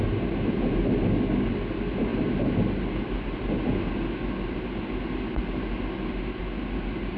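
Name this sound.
background noise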